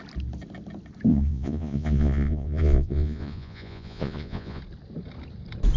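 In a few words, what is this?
kayak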